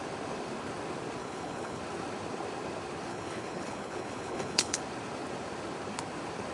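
Split firewood burning in a fire pit, crackling with two sharp pops about four and a half seconds in and a smaller one a little later, over the steady rush of a river.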